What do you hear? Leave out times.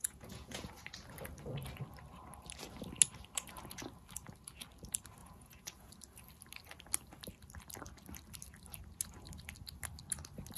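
Two kittens eating wet cat food off cardboard: faint, irregular chewing and wet clicking of small mouths.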